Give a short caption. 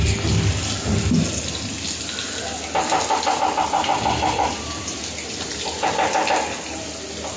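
Hilsa fish steaks sizzling as they fry in oil with sliced onions, with a wooden spatula scraping and knocking against the pan now and then.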